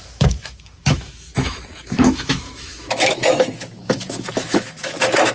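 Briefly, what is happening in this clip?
Irregular clinks and knocks of hand tools and metal parts being handled.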